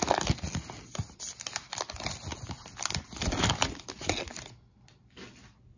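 Wrapper of a 2017 Topps Heritage High Number baseball card pack being torn open and crinkled by hand, a dense crackle that stops about four seconds in, leaving only faint rustles.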